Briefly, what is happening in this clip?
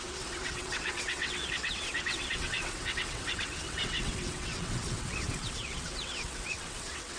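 Outdoor evening chorus of birds and insects: many short chirps and quick whistled glides.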